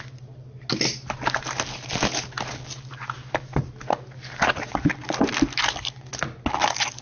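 A cardboard trading-card box being opened by hand and its foil card packs pulled out and stacked. It is heard as irregular crinkling, tearing rustles and light clicks.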